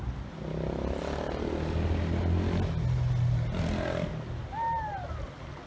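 An engine passing by: its hum builds from about half a second in, peaks, drops in pitch about two and a half seconds in as it goes past, and fades away before the end.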